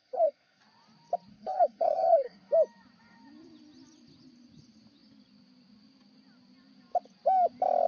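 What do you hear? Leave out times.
Spotted dove cooing.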